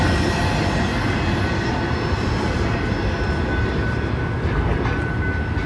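Low rumble of a freight train receding down the line, slowly fading.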